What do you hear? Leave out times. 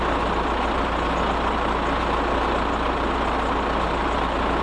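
A heavy vehicle engine running steadily with a constant low rumble.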